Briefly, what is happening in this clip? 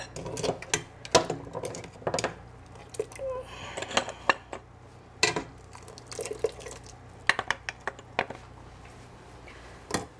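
Steamed quahog shells and a metal utensil knocking and clinking against a stainless steel stockpot as the opened clams are lifted out, in many irregular clatters with short ringing, over a steady low hum.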